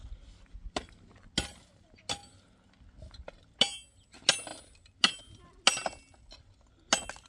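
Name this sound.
metal clink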